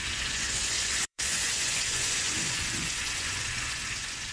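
Hot olive oil sizzling steadily in a flat pan as marinated mackerel fry, more fish being added one at a time. The sizzle breaks off for a moment about a second in and eases slightly near the end.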